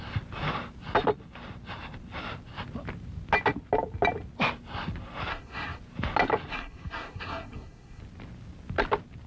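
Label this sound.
river water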